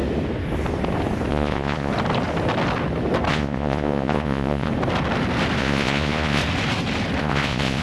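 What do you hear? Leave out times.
Wind buffeting the microphone of a camera mounted on the outside of a moving Tesla, a steady heavy rushing roar mixed with road noise from the car driving.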